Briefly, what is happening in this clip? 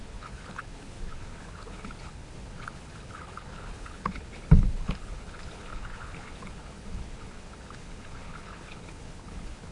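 Small choppy waves lapping and slapping against a plastic kayak hull, a steady low wash broken by a few sharp knocks.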